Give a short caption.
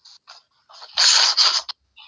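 Drawing strokes scraping on a phone's touchscreen, picked up by the phone's own microphone: a run of short scrapes.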